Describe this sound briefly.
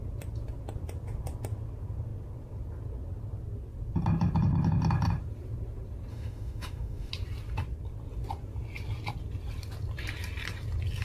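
Slime being squished and mixed by hand.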